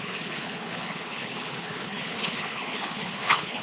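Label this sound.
ambience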